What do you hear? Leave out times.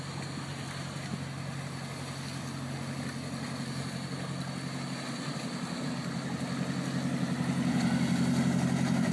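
A 300 hp FNM marine diesel in an aluminium jet boat drives a Hamilton 212 water jet as the boat approaches and passes close. Early on there is mostly wind and water hiss with the engine faint.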